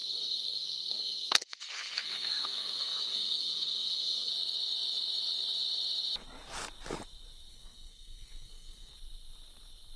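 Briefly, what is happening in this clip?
A steady high-pitched chorus of night insects.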